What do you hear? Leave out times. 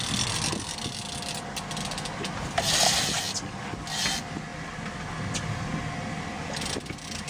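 A boat motor running steadily, a low rumble with a faint steady whine above it, and scattered sharp clicks and knocks.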